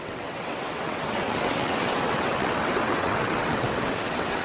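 Sea surf breaking and churning around coastal rocks: a steady rushing wash of white water that swells over the first second or so and then holds.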